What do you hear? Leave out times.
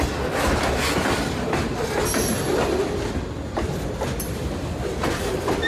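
Freight train of lumber-loaded centerbeam flatcars rolling past, wheels clattering over the rail joints with brief wheel squeals.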